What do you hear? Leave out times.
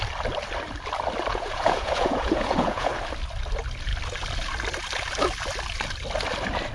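Water splashing and trickling in an irregular, fluttering way.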